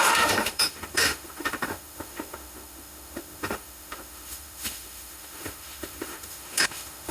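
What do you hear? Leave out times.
Metal parts clinking and knocking as a differential carrier with its ring gear is handled and seated in the housing of a Toyota 8-inch E-locker. Light clicks come scattered throughout, with a few louder knocks in between.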